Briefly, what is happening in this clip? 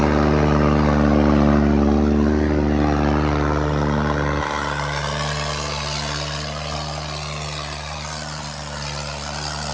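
Diesel tractor engine running loud and steady, with a constant, even pitch.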